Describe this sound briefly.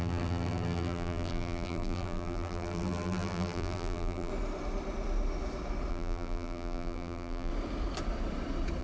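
Cummins straight-six turbo diesel pickup driving through the gears of its G56 six-speed manual, heard from the cab. The engine note drops away and comes back several times as gears change, with sharp clicks at the shifts. The gearbox rollover noise carries into the cab more through the new short shifter.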